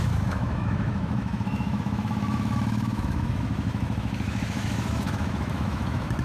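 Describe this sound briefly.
A column of touring motorcycles rides past one after another at low speed, engines running.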